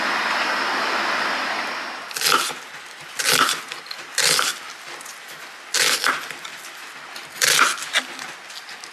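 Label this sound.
knife cutting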